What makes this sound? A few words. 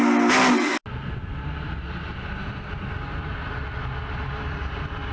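freight train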